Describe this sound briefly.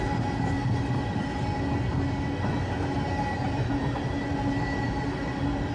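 Freight train of open-top hopper cars rolling past: a steady rumble of steel wheels on rail, with a steady high whine running through it.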